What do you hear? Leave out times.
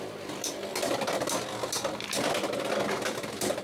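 Beyblade X tops, Driger Slash among them, spinning and colliding in a plastic stadium: a fast rattle with sharp clacks of hits. It grows steadily quieter as the tops lose spin.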